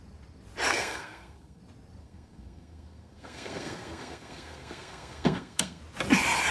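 A woman in bed sighing about half a second in, then bedding rustling softly as she shifts and turns over, with two sharp clicks and a second, louder breath near the end.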